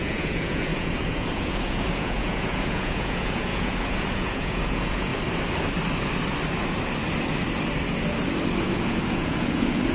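Diesel engines of intercity coaches idling: steady mechanical engine noise, with an engine tone growing stronger over the last few seconds.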